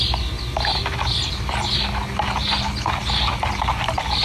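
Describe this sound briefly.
Lye granules poured from a plastic cup into a plastic measuring jug of aloe.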